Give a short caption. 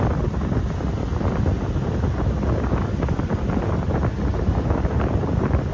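Strong wind buffeting the microphone, with a steady low rumble underneath.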